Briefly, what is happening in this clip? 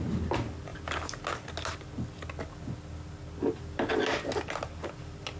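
Irregular clicks, taps and rustling from things being handled close to the microphone, coming in clusters, with a faint steady hum underneath.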